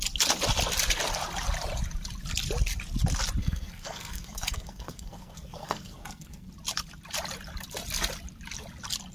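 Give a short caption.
Sea water splashing and sloshing against a small fishing boat, in irregular splashes over a steady low rumble.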